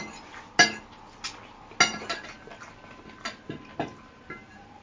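A metal fork clinking and scraping against a dinner plate while spaghetti is eaten: a few sharp clinks, the loudest about a second and two seconds in, and lighter taps later.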